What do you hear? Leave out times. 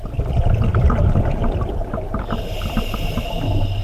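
Scuba diver breathing through a regulator underwater.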